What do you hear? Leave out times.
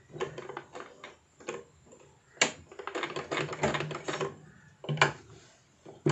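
Sewing machine stitching in short bursts of rapid clicking, with single clicks and knocks between.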